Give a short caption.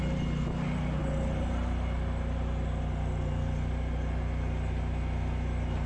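Engine idling steadily, most likely the service truck's engine running to power the crane that holds the wheel hub.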